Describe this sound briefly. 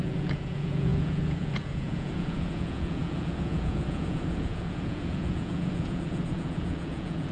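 Steady low rumble of a car's engine and tyres, heard from inside the car as it drives.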